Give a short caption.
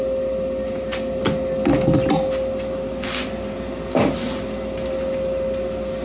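A resin 3D printer (Anycubic Photon Mono 4K) hums steadily on one tone.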